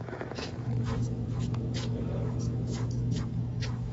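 Light, scattered scratching and clicking over a steady low electrical hum.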